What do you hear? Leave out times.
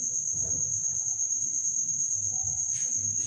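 A cricket trilling steadily in one continuous high-pitched tone.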